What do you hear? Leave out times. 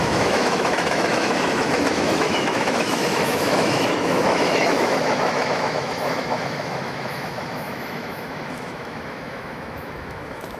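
Freight train of covered hopper cars rolling past close by, its wheels clacking over the rail joints.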